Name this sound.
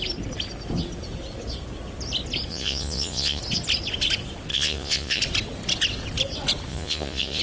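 chick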